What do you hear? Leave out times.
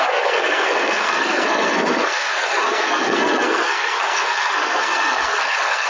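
Motorcycle running while being ridden, with wind buffeting the microphone in uneven low gusts.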